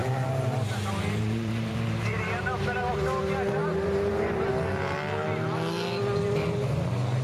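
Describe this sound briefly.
Several folkrace cars racing flat out, their engines revving hard. Many overlapping engine notes rise and fall in pitch as the cars accelerate and change gear through the bend.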